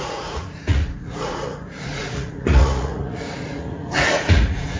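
A man breathing hard during lateral ski jumps, with three dull thuds of bare feet landing, about two seconds apart.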